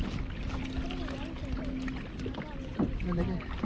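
Lake water lapping and splashing against a kayak's outrigger hull close to the microphone, with small irregular splashes and some wind on the microphone.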